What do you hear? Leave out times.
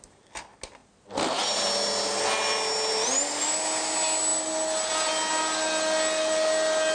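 A few light handling clicks.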